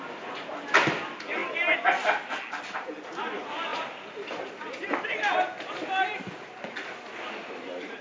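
Distant shouts and calls of footballers and spectators across an open ground during Australian rules football play, with a sharp knock about a second in.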